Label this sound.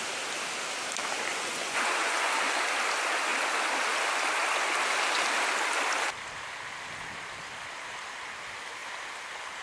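river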